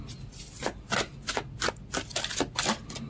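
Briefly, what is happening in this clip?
A deck of tarot cards being shuffled by hand.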